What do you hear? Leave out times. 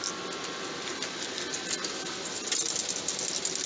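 Rust-Oleum aerosol spray paint can hissing in repeated long passes, with the can shaken between passes so its mixing ball rattles.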